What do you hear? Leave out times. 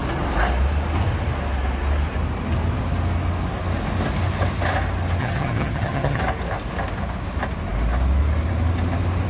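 Heavy diesel earthmoving machinery running under load. Its low engine note steps up and down several times, with scattered metallic knocks and clanks over a steady mechanical din.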